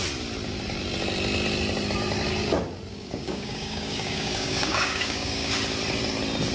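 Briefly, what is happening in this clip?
Chainsaw cutting a limb of a large sộp fig tree.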